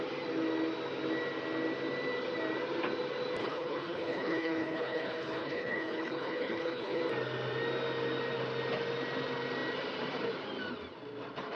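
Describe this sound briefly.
Diesel engine of a Hitachi wheeled excavator running under load as the machine grips and uproots a tree, with a steady high whine over the engine note.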